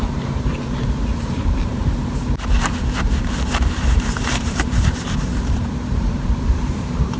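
Plastic spoon scooping through baked cornstarch chunks: a scatter of soft crunches and crackles from about three to six seconds in, over a steady low hum.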